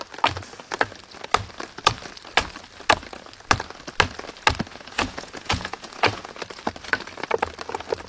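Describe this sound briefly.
A hand saw cutting through a dead branch in three spells of rasping back-and-forth strokes.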